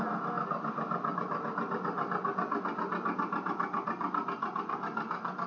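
Antique farm tractor engines running as the tractors drive past, a steady chugging pulse of about five to six beats a second.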